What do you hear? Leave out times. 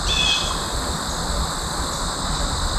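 A steady, high insect drone runs throughout.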